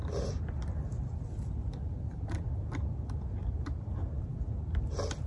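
Scattered small metallic clicks and rattles of a chainsaw chain being handled and fitted back onto the guide bar of a Homelite 14-inch electric chainsaw, with a slightly louder rattle about half a second in and again near the end. A low steady rumble runs underneath.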